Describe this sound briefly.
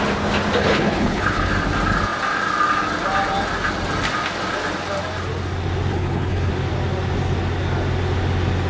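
Steady machinery hum and rumble heard from a ship's deck, with a faint murmur of voices. The sound changes abruptly several times.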